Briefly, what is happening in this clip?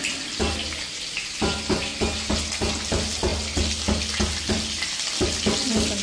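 Stuffed bitter gourd pieces frying in hot oil in a kadhai.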